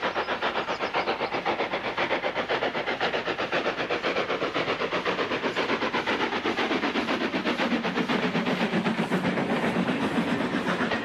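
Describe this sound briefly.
Steam tank locomotive working a train up a gradient, its exhaust beating steadily and growing louder as it approaches.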